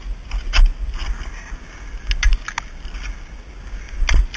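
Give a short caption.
Ice axe picks and crampon points striking a frozen ice wall during a climb: about seven sharp, irregular impacts, with brittle surface ice coming loose.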